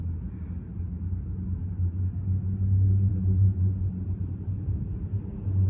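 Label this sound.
engine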